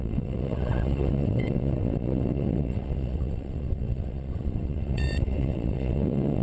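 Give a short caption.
Airflow buffeting the microphone in paraglider flight: a steady, loud rushing.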